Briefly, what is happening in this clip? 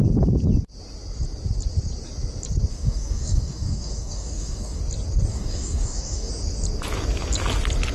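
Footsteps crunching on sand and gravel, with wind rumbling on the microphone and a steady high-pitched insect drone.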